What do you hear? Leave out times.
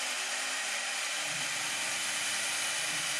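Three-spindle CNC wood router (STM1325-3T) running, its spindle motors whining as the bits cut into a wooden panel, with a steady hiss of machining.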